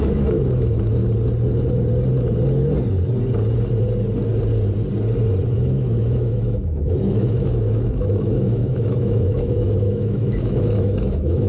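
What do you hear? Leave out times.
A safari race car's engine running hard for the whole stretch, its revs climbing and dropping again and again as it accelerates and shifts gear.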